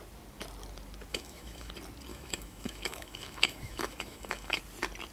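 A person chewing a mouthful of sushi roll close to the microphone: irregular wet clicks and smacks of the mouth.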